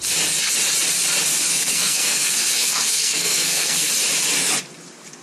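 Hose spray nozzle jetting water onto a snakehead laid on a fish-cleaning table, rinsing the fish before it is cleaned. It is a steady hiss that starts just after the beginning and cuts off suddenly about five seconds in.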